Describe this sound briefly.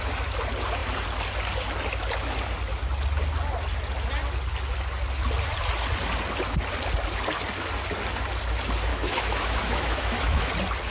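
Steady noise of water lapping and wind.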